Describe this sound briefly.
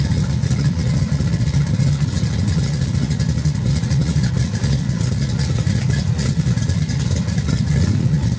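Chevrolet Nova SS V8 running at low speed and idle, a steady deep engine rumble.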